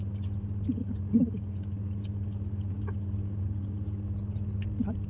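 Small scattered clicks and clinks of eating, a spoon against a ceramic plate and chewing, over a steady low hum. A short voice sound about one and a half seconds in and again near the end.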